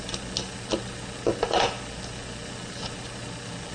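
Scissors snipping at a craft table: a few short, sharp clicks of the blades, the loudest just under two seconds in.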